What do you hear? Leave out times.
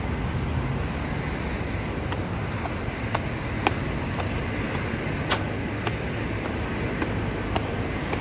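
Steady road traffic noise from passing cars, with a scatter of small sharp clicks over it.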